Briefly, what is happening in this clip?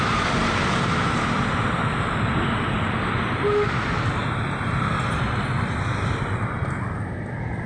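Steady road traffic noise from cars and motorcycles passing on a busy city boulevard.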